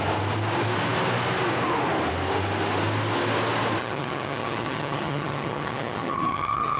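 Underground mine loader's diesel engine running as the machine moves toward a rock pile, a steady rumbling machine noise. A short high-pitched whine sounds about six seconds in.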